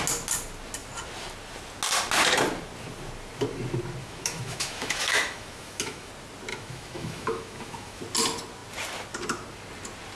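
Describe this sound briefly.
Metal tools and parts clinking and knocking while a diesel unit pump is taken apart in a bench clamping fixture: scattered sharp clicks and clanks at irregular intervals.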